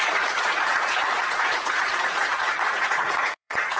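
Audience applauding: a steady patter of many hands clapping. It cuts out for a split second near the end, then comes back thinner and dies away.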